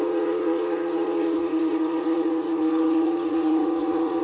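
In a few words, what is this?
steam whistle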